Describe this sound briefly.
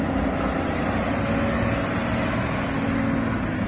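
Komatsu crawler excavator's diesel engine running steadily, with a few short knocks.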